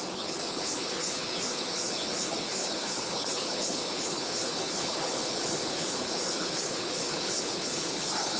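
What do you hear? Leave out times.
Insects calling in a steady high-pitched chorus, with a fast pulsing trill beneath a continuous buzz.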